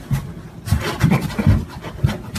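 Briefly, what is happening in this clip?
Irregular taps and scrapes as a cat's paw bats a small object across a cardboard surface.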